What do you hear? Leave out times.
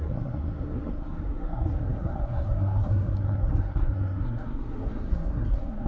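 Mercedes-Benz Sprinter City 45 minibus heard from inside while driving: a steady rumble of the diesel engine and road noise, its pitch drifting gently up and down with speed.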